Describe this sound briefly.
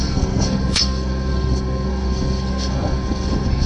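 An engine idling steadily in the background.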